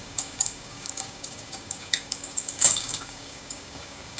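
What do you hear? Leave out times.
Small metal tools, a jeweller's screwdriver and tweezers, clicking and tapping on the metal body of a Kodak Retina Reflex S camera while a screw is fitted. Scattered sharp clicks.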